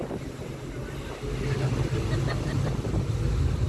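Low, steady rumble of a passenger ferry's engines, stepping up in loudness about one and a half seconds in.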